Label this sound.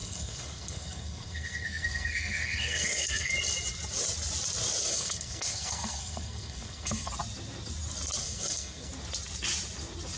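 baby monkey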